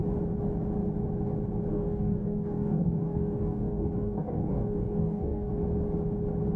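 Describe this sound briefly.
JR 313-series electric train (motor car MoHa 313-9, Toshiba IGBT-VVVF drive) running at steady speed, heard from inside the car: a loud, even rumble of wheels and running gear.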